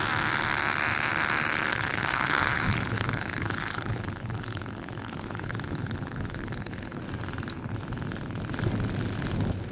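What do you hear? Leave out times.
Petrol engines of a large-scale model Handley Page HP42, four Zenoah 22cc two-strokes turning its propellers, running as the model lands and taxis.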